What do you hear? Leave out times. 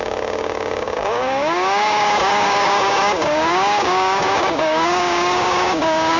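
Turbocharged Suzuki Hayabusa motorcycle engine in a golf cart at full throttle, climbing in pitch through the gears with a sharp drop at each upshift, about five shifts in all.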